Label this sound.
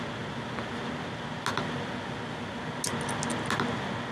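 computer mouse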